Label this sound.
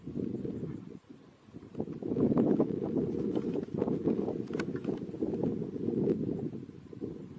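explosion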